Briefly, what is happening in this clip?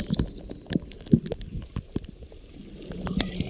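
Water heard from a camera held underwater in a pool: scattered clicks and crackles of bubbles and moving water.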